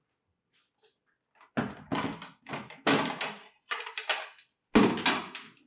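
Dishes and serving ware being knocked and set down on a wooden dining table: a run of short clatters and knocks from about one and a half seconds in, with the loudest thunk about four and a half seconds in.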